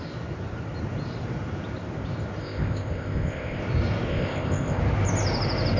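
A car approaching along the road, its engine and tyre noise growing steadily louder. Faint bird chirps are scattered through it, with a short rapid trill about five seconds in.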